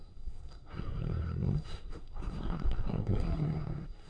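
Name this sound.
tiger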